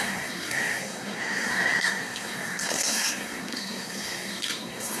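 Close-up chewing and wet mouth sounds of a person eating rice and curry by hand, with a few sharp clicks scattered through, about three seconds in and again near the end.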